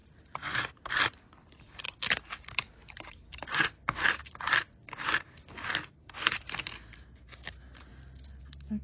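Crinkled aluminium metal tape being rubbed flat onto a tag, a run of scratchy, crackling rustles for about seven seconds that eases off near the end.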